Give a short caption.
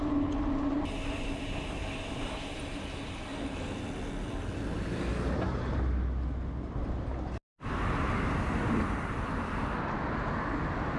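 Road traffic and wind on the microphone heard from a moving bicycle: a steady rush of cars passing on the adjacent road.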